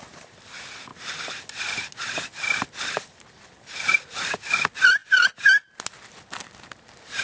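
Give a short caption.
Bow drill.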